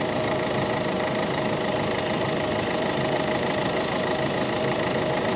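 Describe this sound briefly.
Ford C-Max 1.6 TDCi four-cylinder diesel engine idling steadily, heard close up in the open engine bay. The engine is warm and running so that the water pump circulates the coolant during the flush.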